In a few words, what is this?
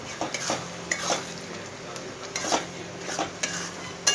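spatula stirring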